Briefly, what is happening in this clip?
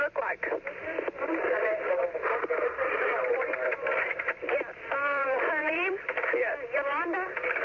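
Recorded 911 emergency call: a motel clerk and an emergency operator talking back and forth over a narrow, thin-sounding telephone line.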